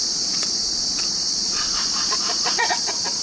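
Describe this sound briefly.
Steady high-pitched insect drone.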